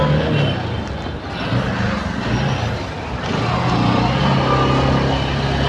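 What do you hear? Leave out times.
Heavy truck traffic at close range: diesel truck engines running with a steady low hum over road and wind noise.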